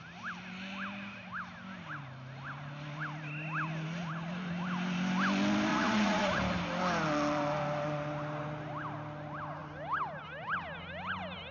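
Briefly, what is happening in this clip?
A Citroën C2 rally car's engine passes at speed.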